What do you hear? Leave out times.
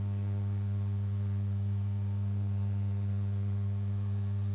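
Steady low electrical hum on the recording with a faint high whine above it, unchanging throughout.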